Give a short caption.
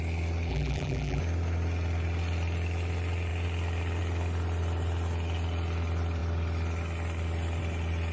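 Engine of a wooden motor river boat running steadily under way, with water rushing along the hull.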